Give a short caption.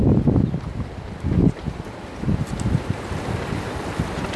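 Wind buffeting the camera's microphone in low, uneven gusts.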